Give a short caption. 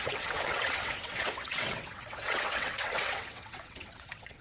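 A tiger splashing and sloshing the water of a round metal stock tank as it plays with a floating block of ice.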